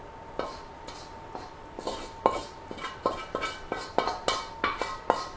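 Wooden spatula scraping and tapping against a wok and a bowl while fried rice is pushed out of the wok: a dozen or so irregular knocks and scrapes, some with a short ring.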